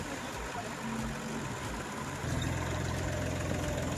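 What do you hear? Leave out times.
The Torpedo Deutz 45 06 tractor's air-cooled, Deutz-licence diesel engine running with its bonnet off.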